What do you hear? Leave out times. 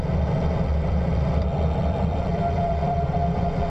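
Bicycle coasting fast downhill: a steady rush of tyres on asphalt and wind, with a sustained whine from the brakes held on for the descent, its pitch drifting slowly up and down.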